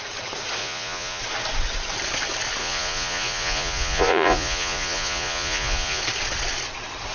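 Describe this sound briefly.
Food sizzling in a hot pan while it is stirred, a steady frying hiss with scattered clicks and scrapes of the utensil against the pan.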